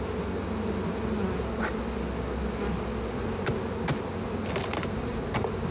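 Honey bees humming steadily around an opened hive. About halfway through come several sharp knocks, a handful within two seconds, as the wooden hive boxes are handled.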